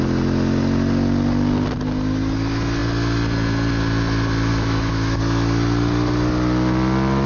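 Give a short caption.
Honda Hornet 600's inline-four engine pulling hard on track, heard from an onboard camera with loud wind rush.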